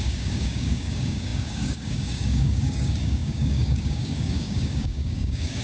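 Wind buffeting the microphone: a loud, constant low rumble with a fainter hiss over it.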